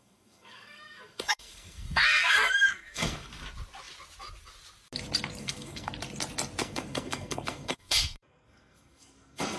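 A domestic cat meows, then gives a louder, longer yowl about one and a half seconds in. A run of quick, even ticks follows, about six a second, ending in a sharp click, and a short burst of hissing noise comes near the end.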